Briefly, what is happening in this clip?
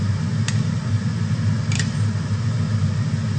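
A pot of lamb boiling on the stove with a steady low rumble.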